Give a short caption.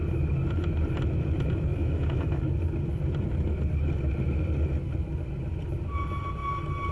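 Steady wind and road rumble from a camera riding on a moving vehicle.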